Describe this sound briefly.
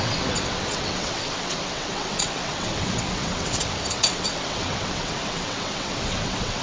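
Scattered light clinks and clicks of small hard objects being handled, a few at a time.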